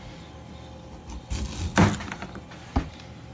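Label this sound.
kitchen knife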